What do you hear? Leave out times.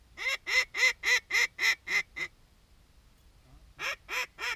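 A duck call blown in two runs of about eight evenly spaced quacks.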